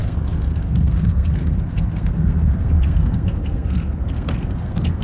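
Wind buffeting the microphone: a low, uneven rumble that swells and fades in gusts.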